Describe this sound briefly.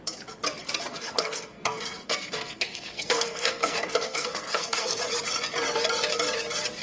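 Wire whisk beating a thin sauce in a stainless steel mixing bowl.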